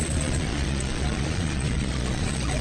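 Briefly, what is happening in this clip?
Outdoor crowd and traffic ambience.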